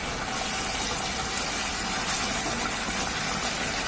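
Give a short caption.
Curry gravy bubbling steadily at a rolling simmer in a metal kadai, a continuous fine crackling bubble.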